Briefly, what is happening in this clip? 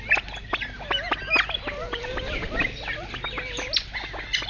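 Birds chirping throughout, with many sharp taps of golden pheasants pecking close by.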